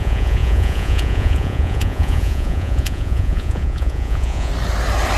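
Steady low road and engine rumble heard inside a moving car's cabin, with a few faint ticks. Near the end a hiss grows louder.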